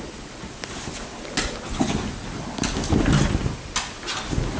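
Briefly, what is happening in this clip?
A dog rustling and digging in a blanket in its fabric dog bed, with scattered short clicks and scuffs.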